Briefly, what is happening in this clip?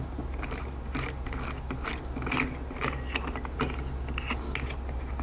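Irregular light metal clicks and taps of a hydraulic hose's quick-connect fittings being handled: the quick-disconnect cap threaded off and the coupler worked onto the hydraulic cylinder's port.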